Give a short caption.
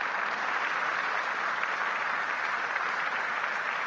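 A large seated assembly applauding.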